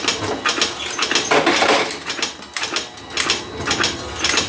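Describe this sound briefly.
Homemade revolver-cylinder automatic cigarette-making machine running, filling filter cigarettes with moist kretek tobacco: continuous rapid mechanical clicking and clattering.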